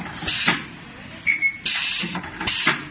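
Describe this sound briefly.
Multi-spot welding machine for steel panel radiators cycling.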